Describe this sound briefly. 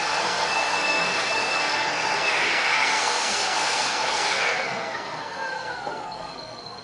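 An electric motor running with a steady high whine.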